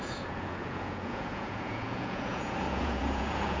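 Steady low hum of city traffic, with a deeper drone coming in near the end.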